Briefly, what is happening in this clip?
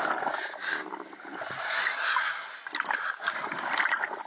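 Water bubbling and gurgling in irregular bursts, heard underwater around the diver.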